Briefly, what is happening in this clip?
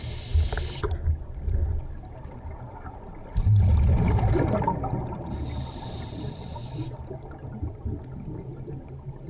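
Scuba diver breathing through a regulator underwater: a short hissing inhale.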